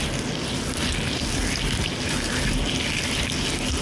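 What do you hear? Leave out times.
Borax slime being rolled, pressed and rubbed by hand on a glass tabletop close to a microphone: a dense run of small sticky crackles and squelches.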